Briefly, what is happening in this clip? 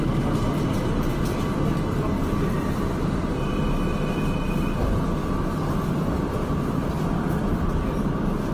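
Tokyo Metro Marunouchi Line 02 series subway car heard from inside while running between stations: a steady rumble of wheels on rail and running gear.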